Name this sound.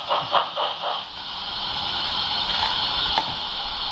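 model locomotive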